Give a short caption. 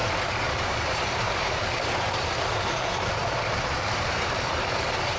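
Two battery-powered LEGO toy trains running together on plastic track: a steady running noise from their small electric motors and wheels.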